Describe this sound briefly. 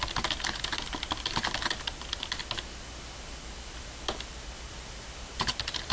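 Typing on a computer keyboard in quick runs of keystrokes.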